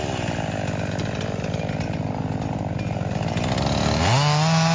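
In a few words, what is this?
chainsaw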